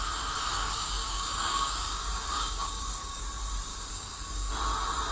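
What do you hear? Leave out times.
Ultrasonic dental scaler and suction running during a teeth cleaning: a steady hiss of water spray and suction, with faint steady high tones.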